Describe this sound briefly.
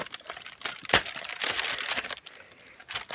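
Foil and cardboard of a chocolate advent calendar crinkling and clicking in irregular bursts as a small child's fingers pick at the foil over the chocolate.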